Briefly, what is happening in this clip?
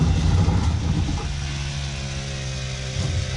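Extended pole hedge trimmer running steadily, its engine pitch shifting up and down as the blades cut into a dense hedge, with short bursts of cutting noise from the branches.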